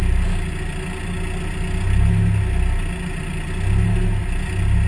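Spec Miata race car's four-cylinder engine idling at a standstill: a steady low hum that swells and eases slightly every couple of seconds.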